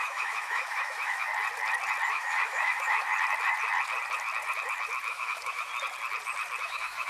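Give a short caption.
Many frogs calling at once in a dense, steady chorus of rapidly pulsing calls, with no break or change.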